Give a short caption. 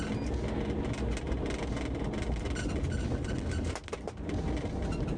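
A police car's siren sounds over steady engine and road noise in a high-speed pursuit.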